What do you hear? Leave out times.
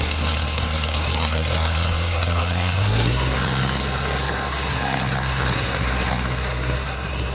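Tractor diesel engine working hard under load, hauling a trolley up a sandy slope.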